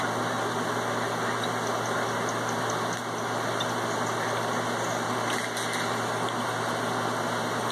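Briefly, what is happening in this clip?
Steady mechanical hum with a constant rushing noise that does not change.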